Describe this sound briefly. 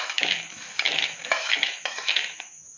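Soaked whole green moong beans poured from a plate into a plastic bowl.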